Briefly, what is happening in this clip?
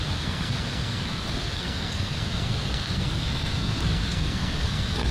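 Steady outdoor hiss with a low rumble underneath and no change in level.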